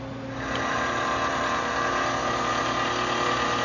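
Camshaft polishing machine running: its variable-speed motor turns the camshaft while an abrasive belt backed by a rubber wheel laps the cam lobes. A steady mechanical whir with several constant tones, coming up louder about half a second in.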